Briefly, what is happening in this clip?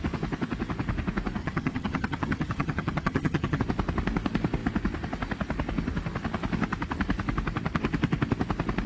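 Wind buffeting the microphone of a camera riding along on a moving e-bike: a loud, steady, low fluttering rumble.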